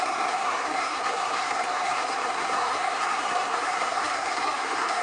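Macap M42D espresso grinder running steadily, its flat burrs grinding coffee beans into a portafilter, an even motor-and-burr whir with no break.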